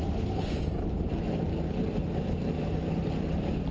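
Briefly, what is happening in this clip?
Ford Mustang GTS rally car's V8 engine running hard at speed, heard from inside the cabin over loud road and tyre noise on a snowy gravel stage. The engine note rises and falls several times with throttle and gear changes.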